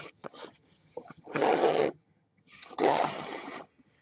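Card-box packaging being handled and torn open: several short rustling, ripping bursts, the longest near the end.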